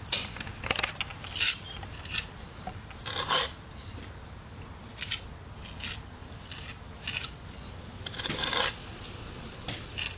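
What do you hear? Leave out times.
Tuck-point trowel scraping and tapping.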